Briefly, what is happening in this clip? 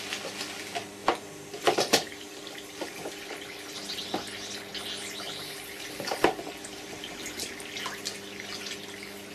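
Compressed air from a paintball HPA tank hissing steadily as it leaks out of 3D-printed PETG parts fitted to a paintball marker: the printed parts are not airtight. A few sharp knocks and clicks come from the marker being handled.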